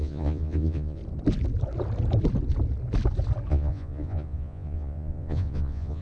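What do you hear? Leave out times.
Wind buffeting the microphone as a steady low rumble, out on the water in a kayak.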